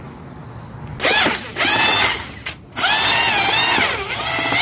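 Corded electric drill with a paddle mixer stirring elastomeric roof coating in a five-gallon plastic bucket. It starts in two short bursts about a second in, then runs steadily from about three seconds, its pitch wavering as the motor works against the thick coating.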